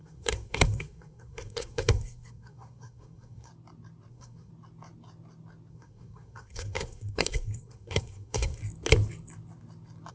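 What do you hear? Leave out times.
Baby rabbit biting and chewing raw carrot close to the microphone: irregular crisp crunches and quick munching.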